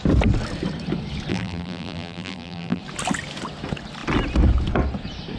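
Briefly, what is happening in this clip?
A few sudden thumps and knocks on a fishing kayak as an angler sets the hook and fights a fish.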